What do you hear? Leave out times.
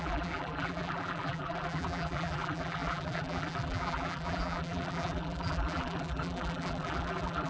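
Large vintage steel-wheeled tractor running steadily as it drives slowly past.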